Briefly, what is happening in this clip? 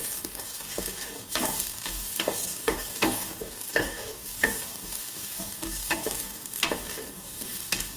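Chopped onion and shallots sizzling in oil in a stainless steel pan while being stirred, the utensil scraping and clicking against the metal again and again at an uneven pace.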